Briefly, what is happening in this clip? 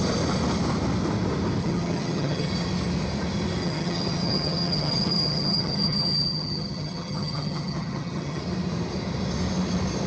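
Coal train hopper cars rolling past at close range with a loud, steady rumble. Several high, thin wheel squeals come and go through it.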